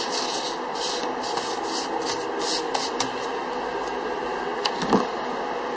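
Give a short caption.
Fournier EPT playing cards sliding and scraping as they are spread out by hand over felt, in a run of short scratchy strokes.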